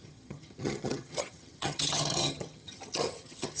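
Scissors cutting the paper seal sticker on a cardboard laptop box: sharp snips, a short tearing rustle about two seconds in, and cardboard being handled.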